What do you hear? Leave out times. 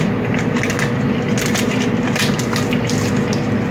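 Close-up chewing and crunching of a chocolate-coated caramel biscuit bar.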